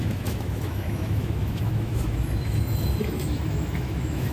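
Busy outdoor night-market ambience: a steady low rumble of street noise, with a few faint clicks and knocks.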